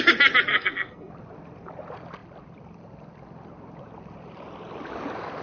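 A short burst of rapid laughter, then surf washing up the gravel beach, its hiss swelling near the end.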